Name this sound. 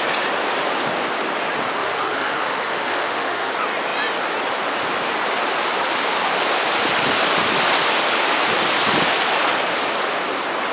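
ocean surf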